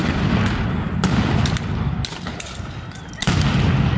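Police stun grenades going off: a loud blast right at the start and another about three and a half seconds in, with sharp cracks and a heavy rumble continuing between them.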